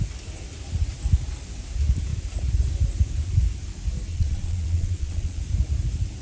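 Uneven low rumble on the microphone, jolting and gusting, with a faint high tick repeating evenly about three times a second.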